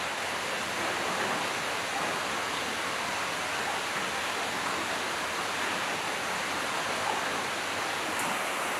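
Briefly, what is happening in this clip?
Steady, even rush of running water, unchanged throughout.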